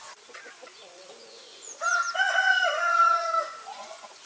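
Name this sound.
rooster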